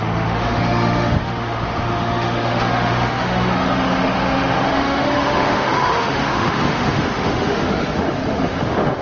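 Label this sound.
garbage truck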